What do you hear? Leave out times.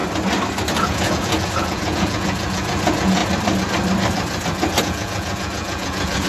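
Tractor diesel engine running steadily as it pulls a potato ridger along the rows, heard from inside the cab with a fast, even clatter.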